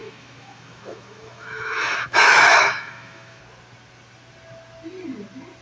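A person sighs: a breath drawn in about one and a half seconds in, then let out in a sigh lasting about half a second. A faint low murmur follows near the end.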